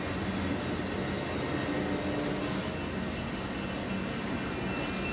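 Amtrak California bilevel passenger train passing close by, a loud steady rumble of wheels and cars, with its diesel locomotive going by partway through. A thin, high, steady wheel squeal comes in about two thirds of the way through.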